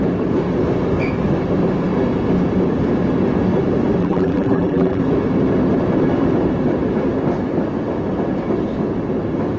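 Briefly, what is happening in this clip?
Amtrak passenger train running through a rail tunnel: the wheels on the rails make a loud, steady rumble that fills the tunnel.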